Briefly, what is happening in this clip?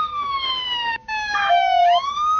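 Police car siren on a slow wail.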